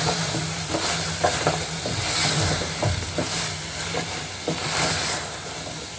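Beef pieces and chopped tomatoes sizzling in oil while being stirred and turned with a wooden spoon, with scattered light knocks of the spoon against the pot. They are being fried (bhuna) until the tomatoes soften.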